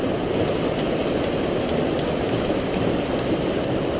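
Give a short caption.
Rocky mountain stream rushing over a small waterfall: a steady, loud rush of white water.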